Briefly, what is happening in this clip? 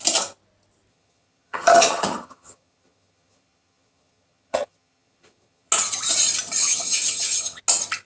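A spoon stirring and scraping around a stainless steel bowl of wet spice marinade. A few short, separate clinks come first.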